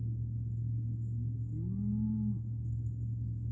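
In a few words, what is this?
animal call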